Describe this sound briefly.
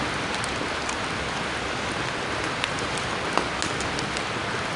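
Wood campfire crackling faintly.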